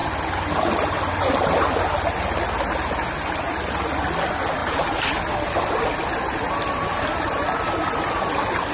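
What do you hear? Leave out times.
Clay bricks knocking a few times as they are set down and shifted on soil, over a steady rushing background and a high, even insect drone.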